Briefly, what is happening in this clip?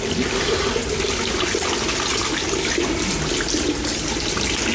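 Water running steadily from a tap as hands are washed under it.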